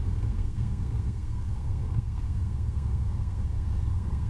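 Piper Dakota's six-cylinder Lycoming engine and propeller running at low power, heard as a steady low rumble inside the cabin during the landing roll on the runway. Near the end a radio transmission clicks on over the headset.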